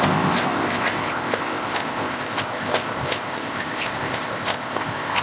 small urban residential road. Surrounded by gardens and houses. Condell road traffic noise in a distance. Garden birds. Car.